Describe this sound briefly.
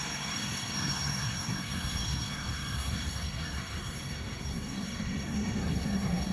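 Twin Williams FJ44 turbofans of a Cessna Citation CJ2+ business jet at taxi power, heard close up: a loud steady rush with a high jet whine over it, the whine shifting in pitch as the jet goes past.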